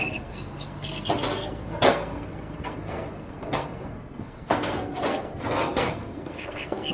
Wyspa Sobieszewska, Gdańsk, Poland - Most i ptak
Dźwięki mostu i ptaków. rec Rafał Kołacki
24 May 2016